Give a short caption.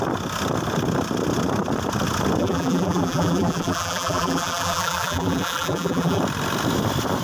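Diesel engines of two Ford tractors, a 4600 and a 3600, running hard under load as they pull against each other on a chain, with a dense, steady diesel clatter.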